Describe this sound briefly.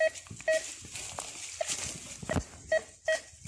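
Metal detector giving short, mid-pitched beeps, a few at a time, as its coil is swept over the ground: the signal of a buried metal target. Footsteps crackle on dry leaves and twigs.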